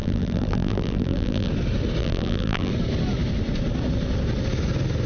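Motorcycle being ridden, heard from the rider's camera: steady wind rumble on the microphone over the engine running at a steady pace.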